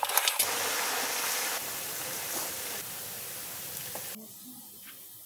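Wet squelching clicks as hands mix spice-marinated quail. A steady hiss follows and cuts off abruptly about four and a half seconds in.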